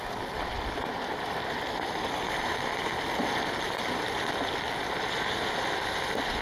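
Cooking fire crackling: a steady hiss with scattered sharp pops, the loudest about four seconds in.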